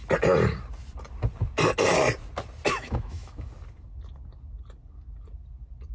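A man coughs and clears his throat three or four times in loud, short bursts over the first three seconds while eating a snack. After that there are only faint chewing clicks over a low hum.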